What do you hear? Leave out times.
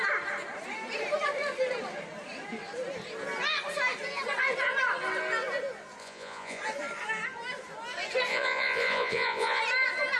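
Speech: actors' stage dialogue, spoken into overhead hanging microphones, with no other clear sound.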